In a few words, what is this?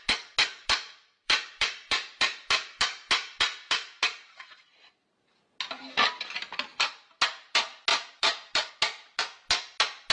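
hammering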